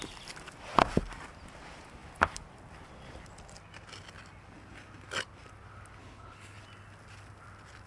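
A few separate sharp knocks and clicks, the loudest about one and two seconds in and a smaller one about five seconds in, over a quiet outdoor background with a faint low steady hum.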